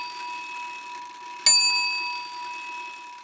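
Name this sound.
bell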